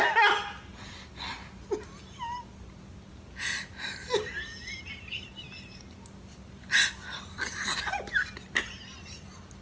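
A woman laughing hard in bursts, with breathy wheezes and a few short squeaky high sounds between them; the loudest burst comes right at the start.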